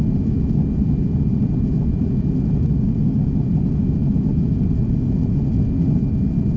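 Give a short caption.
Steady cabin noise inside an Airbus A340-600 in flight: a deep, even rumble from the airflow and its four Rolls-Royce Trent 500 engines.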